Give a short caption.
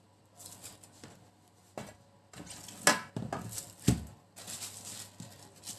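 Cellophane crinkling and rustling as hands handle frozen minced-meat rings laid on it, with a few sharp knocks of a baking tray and board on the countertop.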